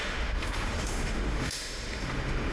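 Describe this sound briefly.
Hotel room door being unlocked and opened: a key working the lock and latch gives a few sharp clicks and knocks.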